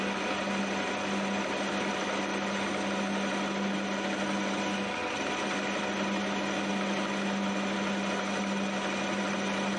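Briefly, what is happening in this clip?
Metal lathe running steadily, taking finishing cuts on the spigot of a steel chuck backing plate: an even motor whine with a low hum that drops out briefly now and then.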